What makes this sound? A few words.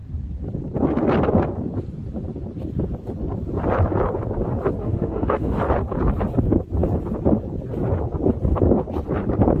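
wind noise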